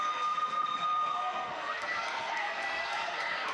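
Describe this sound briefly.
Cheerleaders chanting a cheer in a run of long, held, high-pitched calls over gym crowd noise.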